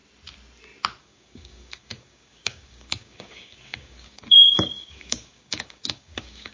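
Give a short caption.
Slime being poked and squeezed by hand, making quick, irregular sticky clicks and pops.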